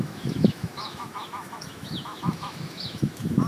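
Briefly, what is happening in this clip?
Goose-like honking bird calls.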